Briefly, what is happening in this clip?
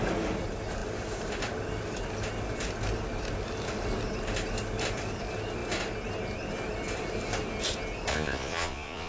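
Car engine and road rumble heard from inside the cabin as it slows to a stop.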